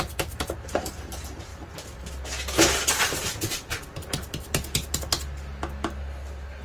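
Light, irregular clicks and taps of hands at kitchen work while meat cutlets are being shaped and packed, with a brief rustle about two and a half seconds in, over a low steady hum.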